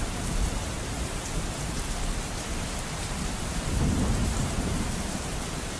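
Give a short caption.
Steady rain with thunder rolling in several times, low rumbles that swell up suddenly and die away.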